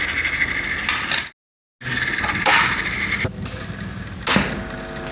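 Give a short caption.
An instrument cable jack being plugged into an electric guitar that is connected to a live amplifier. There are a few sharp pops with short ringing tails, with near-silent gaps between them, and a buzzing hum after the last pop.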